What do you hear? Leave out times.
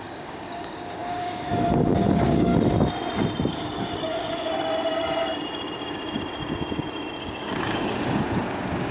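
English Electric Class 20 diesel locomotive running, its engine's turbocharger whistling high and slowly falling in pitch.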